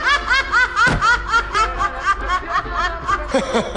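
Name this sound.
laughter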